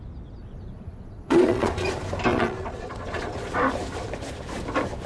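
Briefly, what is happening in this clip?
Wet clay being pressed and smoothed by hand over a large fish, with faint crackling and scraping.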